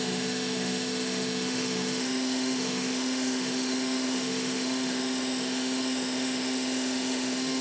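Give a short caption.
Toyota Tercel four-cylinder engine idling steadily just after a cold start at −30 °C, having sat for three weeks.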